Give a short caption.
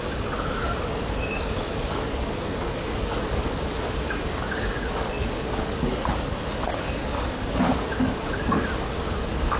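Forest insects droning on one steady high pitch.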